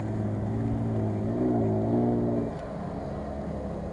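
Mitsubishi Pajero Sport's engine running as the SUV drives over grass, revving up and back down once about halfway through before easing off.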